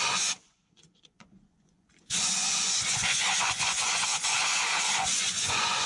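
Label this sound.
compressed air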